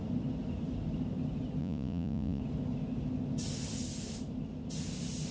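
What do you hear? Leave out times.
Compressed-air paint spray gun hissing in trigger pulls.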